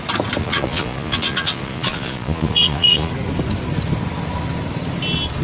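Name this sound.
stirring, traffic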